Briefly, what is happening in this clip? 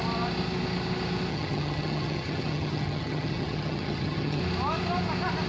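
A work vehicle's engine running steadily.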